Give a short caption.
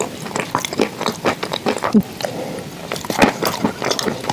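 Mouthfuls of blue Uzbek edible chalk chewed close to the microphone.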